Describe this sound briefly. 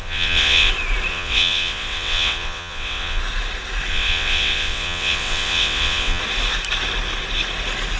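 Wind buffeting the microphone while skiing downhill, with the hiss and scrape of skis sliding over packed snow.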